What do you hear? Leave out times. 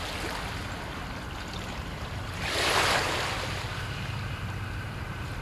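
Soft ujjayi breathing.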